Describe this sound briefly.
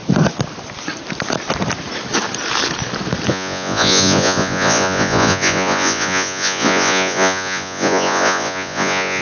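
Footsteps of a person walking over a dry forest floor strewn with pine needles, twigs and dead branches: an irregular run of crunches and snaps.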